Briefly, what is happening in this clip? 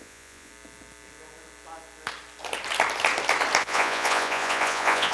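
A faint electrical mains hum.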